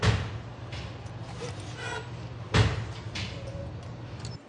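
Hand loom at work: a series of wooden knocks and sliding thuds, the loudest a little under three seconds in, over a low steady hum that stops near the end.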